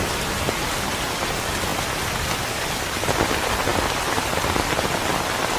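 Steady rain falling on wet ground, an even hiss with a few louder drops here and there.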